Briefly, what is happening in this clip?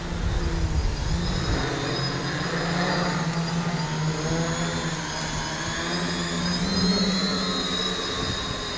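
Quadcopter with brushless motors and 10x4 wooden propellers flying.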